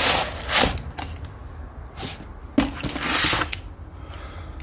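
Foam packing insert and cardboard box being handled: bursts of rustling and scraping, with one sharp click a little under three seconds in.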